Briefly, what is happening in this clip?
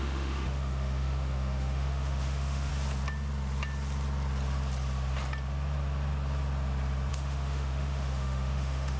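Mini excavator engine running steadily under working load, its pitch shifting a few times as the hydraulics take up the rake's digging, with scattered cracks and snaps from weeds and brush being ripped out by the rake.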